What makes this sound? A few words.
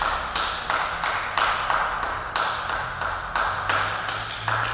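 clapping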